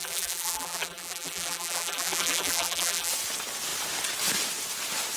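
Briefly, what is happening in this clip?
Dense crackling and scraping of brush and branches against clothing, pack and camera as a hunter forces through a snowy thicket, mixed with boots crunching and sliding in snow. The crackle swells louder a few times where branches are pushed aside.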